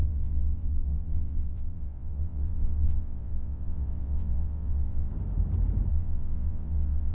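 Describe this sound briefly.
Steady low road and engine rumble heard inside a moving car. Scattered sharp clicks and knocks come through it.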